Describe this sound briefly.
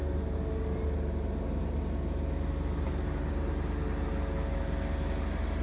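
Mini excavator's diesel engine running steadily under hydraulic load, with a few sharp knocks from the bucket working the concrete.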